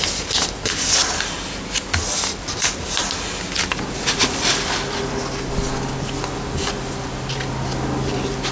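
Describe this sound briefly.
Kraft paper rustling and crinkling as it is folded and creased by hand around sticker sheets, with light taps and scrapes on the desk.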